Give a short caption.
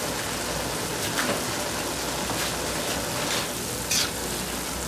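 A pot of chopped cabbage, carrot and celery cooking down on the stove, sizzling steadily after about five minutes covered. A few light clicks of a spoon stirring it come through the sizzle.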